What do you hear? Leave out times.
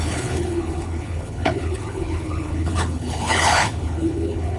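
Metal spatula scraping across a flat tawa pan as it slides under a shallow-fried chicken shami kabab to lift it.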